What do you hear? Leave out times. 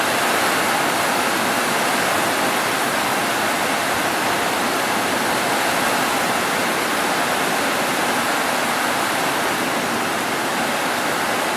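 Heavy rain pouring down on roofs, a steady, even wash of noise with no thunder.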